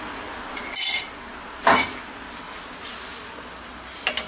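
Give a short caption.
Kitchenware clatter.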